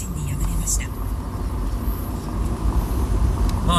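Low, steady rumble of a car's road and engine noise heard from inside the cabin while driving.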